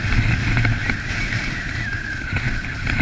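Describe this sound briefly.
Wind buffeting the camera's microphone in gusts, over the steady hiss and scrape of skis sliding across wind-packed snow.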